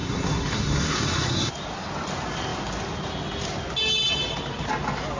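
Busy street traffic. A motor vehicle engine rumbles close by and cuts off suddenly a little over a second in, leaving a lower steady hum, with a short horn toot about three and a half seconds in.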